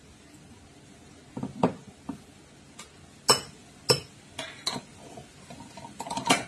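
Metal spoon clinking and scraping against a ceramic bowl and a glass sauce jar while sauce is spooned onto raw pork and stirred in. About ten irregular sharp clinks, starting about a second in, a few of them ringing briefly.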